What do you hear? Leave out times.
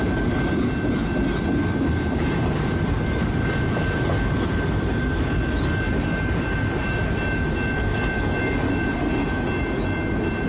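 CN mixed freight train's autorack cars rolling past at a grade crossing: a steady, loud rumble of wheels on rail with clickety-clack over the joints. A steady high-pitched ringing tone carries on above it throughout.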